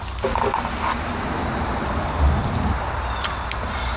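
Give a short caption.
Hand ratchet and socket working the 10 mm valve-cover bolts off a Honda K24 engine.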